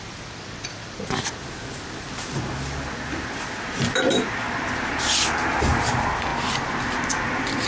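Cutlery and ceramic plates clinking and tapping on a tabletop in a few scattered strokes, the sharpest clink about four seconds in, followed by lighter taps.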